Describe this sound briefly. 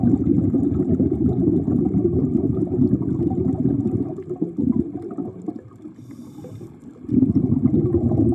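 Low, muffled underwater water noise that swells and fades several times, with a few faint crackles.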